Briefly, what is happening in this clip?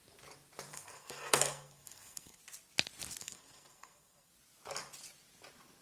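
Hands folding and smoothing fabric flat on a cutting mat: a few short rustling brushes.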